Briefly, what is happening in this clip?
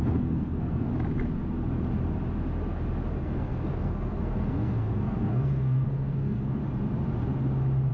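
Engine and road noise heard inside a tuned Chevrolet Cobalt SS, its LNF 2.0-litre turbocharged four-cylinder running steadily at highway cruise.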